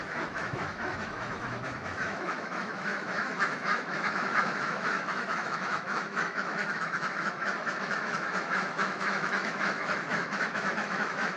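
A large flock of ducks calling continuously, a dense chorus of many overlapping quacks.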